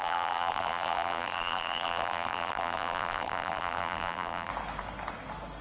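Audience applauding, fading away gradually over several seconds, with a brief rising whistle about two seconds in.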